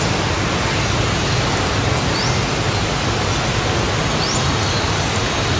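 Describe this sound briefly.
Steady outdoor forest ambience.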